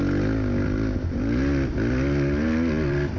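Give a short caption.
Race quad's engine heard close from on board, revving hard and shifting under racing load, its pitch climbing and dropping again and again through the gears.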